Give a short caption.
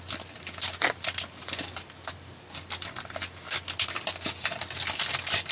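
Upper Deck hockey card pack wrapper being torn open and crinkled by hand, a quick irregular run of sharp crinkles and crackles with no pauses.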